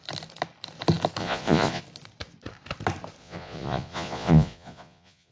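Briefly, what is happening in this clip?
Chunks of gym chalk being squeezed and crushed by hand, crunching and crumbling into powder in irregular bursts with sharp cracks and short pauses between squeezes.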